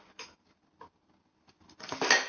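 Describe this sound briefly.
Plastic bottles and small containers being handled and packed into a box, clattering and rustling in several short bursts.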